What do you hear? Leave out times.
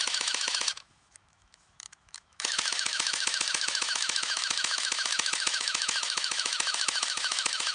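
Electric airsoft HK MP7 firing full auto in two bursts, a rapid even stream of clacks from the gearbox cycling.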